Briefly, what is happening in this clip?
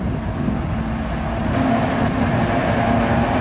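Norfolk Southern GE Evolution Series diesel locomotives, an ES44DC and an ET44AC, pass close by with a freight train.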